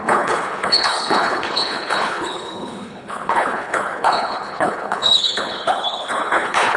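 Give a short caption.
Table tennis rallies.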